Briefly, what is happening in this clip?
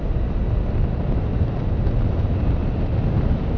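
Wind buffeting the microphone of a camera moving along a road: a loud, steady low rumble.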